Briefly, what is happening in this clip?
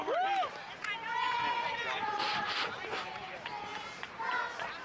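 Several people's voices outdoors, talking and calling out over one another.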